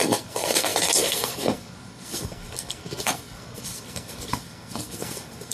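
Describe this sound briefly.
Handling noises.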